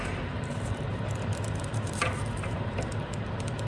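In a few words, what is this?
metal parts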